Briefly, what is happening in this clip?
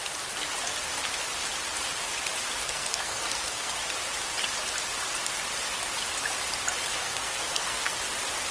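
Steady falling rain, an even hiss with scattered sharp drop ticks throughout.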